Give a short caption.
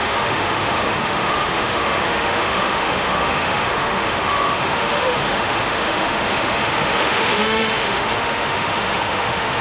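Heavy tow truck engine running steadily, with a faint repeated beep sounding on and off.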